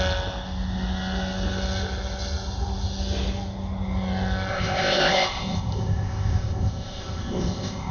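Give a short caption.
Electric motor and propeller of a small radio-controlled model aircraft buzzing in flight. Its pitch rises and falls several times as it swoops and passes.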